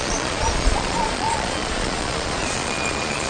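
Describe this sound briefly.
Forest birds calling: three groups of two or three short, low whistled notes, with thinner high chirps in between, over a steady background hiss.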